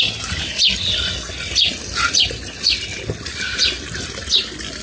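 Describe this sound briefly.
A small bird calling outdoors.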